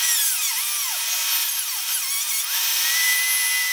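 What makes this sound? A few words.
rotary tool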